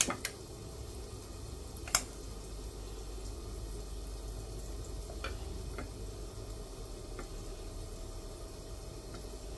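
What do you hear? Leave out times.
A metal spoon clinking against a ceramic plate and pastry a few times while samosa filling is spooned into pastry cones.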